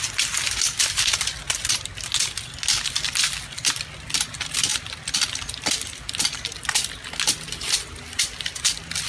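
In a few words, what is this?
machete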